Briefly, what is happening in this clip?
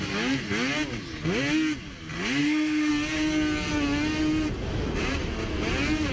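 Polaris two-stroke snocross race snowmobile engine revving hard, its pitch rising and falling again and again as the throttle is worked over the bumps and jumps. A few times it is held steady at high revs, and there are several brief dips where the throttle is let off.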